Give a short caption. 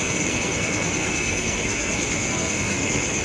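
Steady background ambience: an even hiss with two constant high-pitched tones, the upper one shimmering.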